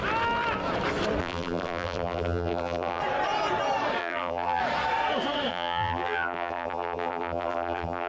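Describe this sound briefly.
Rink ambience at an outdoor bandy match: many distant voices of spectators and players, with scattered knocks from sticks and ball on the ice.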